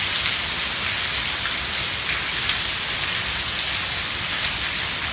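Heavy hurricane rain pouring steadily onto a screened pool enclosure and its pool deck: an even, dense hiss that never lets up.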